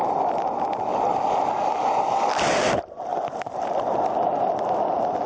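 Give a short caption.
Sea surf washing and churning around a camera held right at the water's surface.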